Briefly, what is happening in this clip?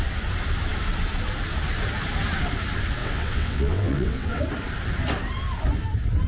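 Log flume boat hauled up the final lift hill by its conveyor chain: a steady low mechanical rumble with running water.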